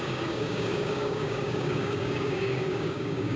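A pack of Crate Modified dirt-track race cars running at full throttle just after the green flag, their V8 engines blending into one steady, even drone.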